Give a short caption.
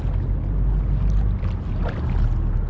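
Kayak paddle strokes.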